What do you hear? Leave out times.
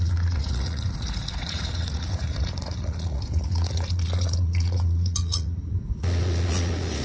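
Noodle cooking water pouring from a steel pot through a handheld wire-mesh strainer into a plastic bucket, over a low steady rumble.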